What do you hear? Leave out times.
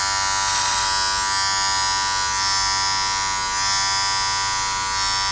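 Electric hair clipper with a guard buzzing steadily as it trims the ends of a beard, floated lightly over the hair rather than pressed in.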